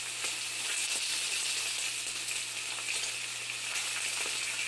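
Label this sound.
sizzling hiss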